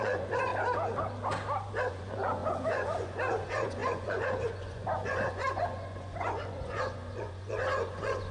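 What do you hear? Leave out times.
Several dogs barking, a steady run of short overlapping barks and yips that never lets up; in the play they are set off by someone coming through the gate.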